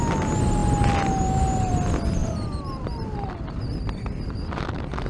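Brushless electric motor and propeller of an RC flying wing whining, the pitch falling slowly as the motor slows, over heavy wind rumble on the onboard camera's microphone. About two and a half seconds in, a second, shorter whine falls more quickly.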